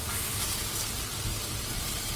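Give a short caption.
Food sizzling as it fries in oil in a pan, a steady hiss.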